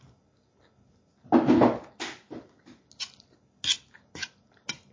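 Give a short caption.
A person eating at the table: chewing, with cutlery clicking and clinking against a plate.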